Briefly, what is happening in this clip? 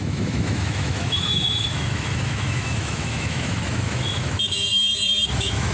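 Steady engine and road rumble from a vehicle moving through town traffic.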